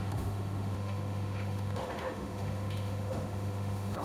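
A few faint light ticks and taps over a steady low hum, as slices of chorizo go into a dry, hot non-stick frying pan.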